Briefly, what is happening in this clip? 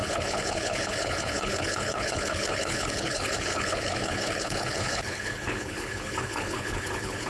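A motor-driven machine running steadily.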